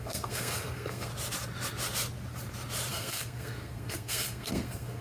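A paper sheet being slid into the clear plastic overlay pocket on the front of a binder, rubbing and rustling against the plastic, with a few light clicks and a sharper tap near the end.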